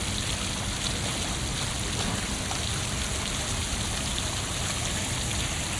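Steady, even rushing noise with a few faint ticks.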